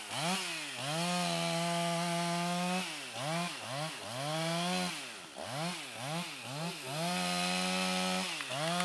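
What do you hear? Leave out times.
Two-stroke chainsaw cutting into a tree trunk at high revs, its pitch sagging and recovering as the chain bites into the wood.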